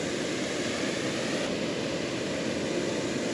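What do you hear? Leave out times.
Wapta Falls on the Kicking Horse River: a large, partly frozen waterfall pouring into a river pool, heard as a loud, steady rush of falling water.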